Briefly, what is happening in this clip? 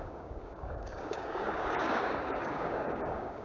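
Small waves washing in on a shelly beach.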